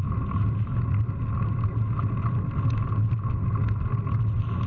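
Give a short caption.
Mountain bike ridden at speed with an action camera mounted on it: steady wind rushing over the microphone and the rumble of tyres and frame.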